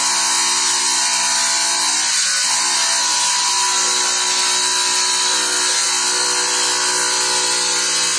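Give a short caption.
Clipper masonry table saw running steadily, its blade grinding through a cement tile.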